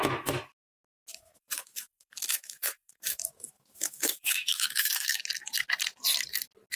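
Hen's egg being cracked and its shell pulled apart by hand over a glass bowl: a sharp tap about two and a half seconds in, then a run of fine shell crackles as the halves open and the yolk is separated from the white.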